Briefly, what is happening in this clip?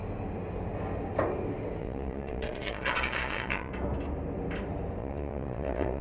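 Hand work inside a steel barrel: a single click.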